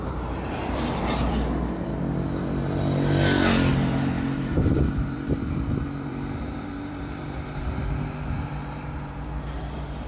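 Road traffic on an asphalt street: a steady engine hum, with a car passing close by and loudest about three and a half seconds in.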